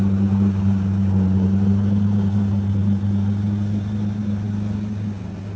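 A 4x4's engine running steadily under load as it wades through a river, with water churning around it. The drone slowly fades as the vehicle moves away.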